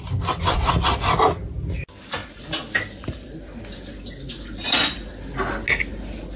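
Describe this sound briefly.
Knife sawing through raw bacon on a wooden cutting board, a quick run of rasping strokes.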